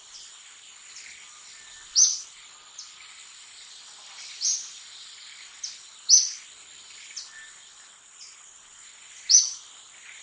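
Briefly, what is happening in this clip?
Steady high-pitched insect drone, as of crickets or cicadas.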